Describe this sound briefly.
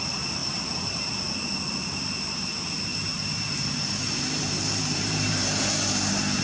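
Steady outdoor background noise with a constant high-pitched whine.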